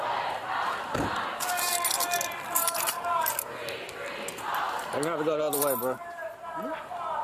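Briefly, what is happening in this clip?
Indistinct voices talking throughout, mixed with knocks, rustles and clinks from gear being handled and rubbing against a body-worn camera.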